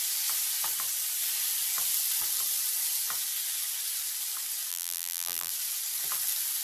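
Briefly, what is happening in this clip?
Diced potatoes, carrots, peas and sweetcorn sizzling steadily in oil in a nonstick frying pan on a medium flame, with a spatula scraping and tapping the pan a number of times as they are stirred.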